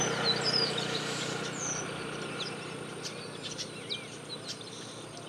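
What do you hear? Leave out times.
A flock of chestnut-capped blackbirds (chapéu-de-couro) chattering, with many short high chirps overlapping.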